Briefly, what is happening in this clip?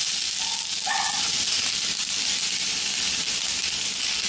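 Carrot and zucchini slices sizzling in melted butter in a steel frying pan, a steady frying hiss.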